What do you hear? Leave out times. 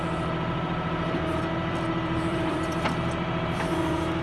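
Bull backhoe loader's diesel engine running steadily under load while the backhoe digs, with a whine that comes and goes as the arm works. A few sharp knocks are scattered through it.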